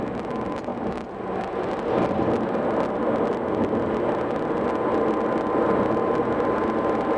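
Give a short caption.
Steady road and tyre noise of a car driving at highway speed, heard from inside the cabin.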